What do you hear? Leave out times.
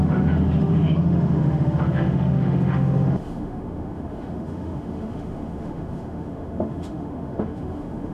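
Diesel railcar engine heard from inside a KiHa 54 railcar, a steady low hum.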